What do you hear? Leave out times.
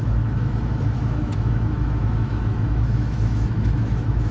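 Steady low mechanical rumble with a constant hum, as from a motor running nearby, unchanging throughout.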